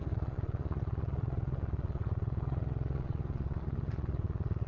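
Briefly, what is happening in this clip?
Motorcycle engine running at low revs, a steady low rumble, with faint scattered clicks above it.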